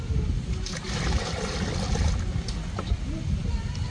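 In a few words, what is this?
water splashing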